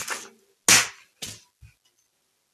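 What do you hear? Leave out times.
Small objects being handled and set down on a tabletop: paper rustling.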